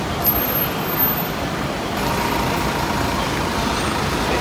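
Busy city street ambience: a steady rumble of road traffic, with a faint steady tone joining about two seconds in.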